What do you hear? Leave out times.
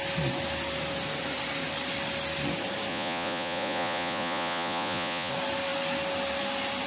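Prolux X8 Elite backpack vacuum running steadily with a whine, its power brush worked over a sealed rubber-backed mat.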